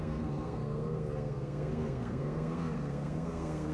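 Can-Am Maverick X3's turbocharged three-cylinder engine heard from the cab, running at low speed while the throttle goes on and off, so the engine note keeps rising and falling. The pitch dips briefly about two seconds in and again near the end.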